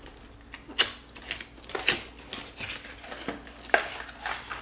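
Cardboard display box being opened by hand at its end flap and its packaging handled: scattered light taps, scrapes and crinkles of cardboard and plastic, the sharpest about a second in and about four seconds in.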